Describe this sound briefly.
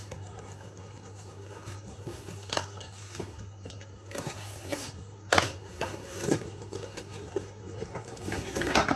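A taped brown paper parcel being slit with a utility knife and torn open by hand: irregular rips, crinkling and rustling of the paper wrapping. A steady low hum runs underneath.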